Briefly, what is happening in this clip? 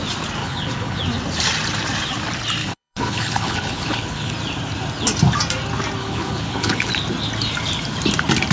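Water sloshing and trickling in a steel bowl as hands rub and scrub gourds and leafy greens under the water, with small splashes and knocks.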